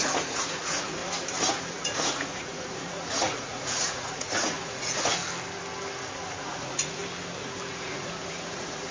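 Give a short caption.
Steel spatula scraping and knocking against a kadai (wok) as oily rice is stirred around it, over the sizzle of rice frying in coconut oil and ghee. The strokes come in bunches.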